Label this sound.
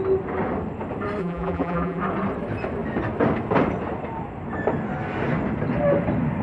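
train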